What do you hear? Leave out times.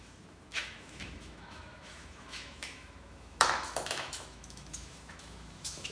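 Handling noise from a large, thin clear plastic sheet being flexed.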